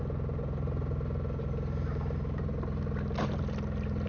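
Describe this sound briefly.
Steady low engine drone from a boat.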